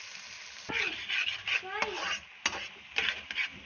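A slotted spatula stirring and scraping urad dal as it fries in oil in a wok, with steady sizzling. From about a second in come repeated sharp scrapes and clicks of the spatula against the pan.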